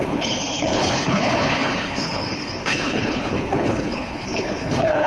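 Badminton rally: the shuttlecock is struck by rackets three times, about a second and a half apart, with short high squeaks of shoes on the court floor between hits. The hits echo in a large hall.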